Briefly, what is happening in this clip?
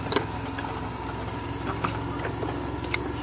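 Sharp metallic clicks of a Beretta Pico .380 pocket pistol being worked by hand.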